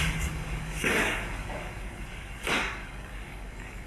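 Footsteps and knocks on a hard laminate floor in an empty house: three separate knocks, the last and sharpest about two and a half seconds in.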